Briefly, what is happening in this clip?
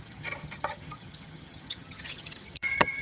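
Heavy cleaver chopping an eel into pieces on a wooden cutting board: irregular sharp knocks, the loudest sounds here.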